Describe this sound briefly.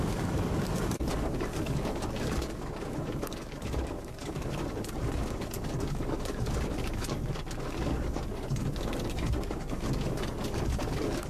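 Thunderstorm wind and rain.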